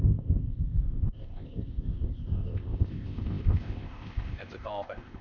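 Wind buffeting the microphone in the open air over the water: a constant low, gusty rumble.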